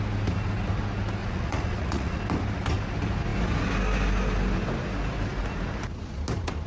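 Sharp knocks and slaps of a long rope of bread dough being handled on a stainless-steel worktable: several in the first three seconds, then a few more about six seconds in. Under them runs a steady low hum of kitchen equipment.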